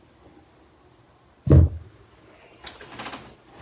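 A single sharp thump about two seconds in: a paint-covered canvas being set down flat on the table. Otherwise near quiet, with a few faint short sounds near the end.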